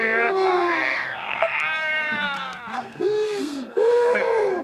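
A man groaning and crying out in pain: a string of about six short moans, each rising and falling in pitch.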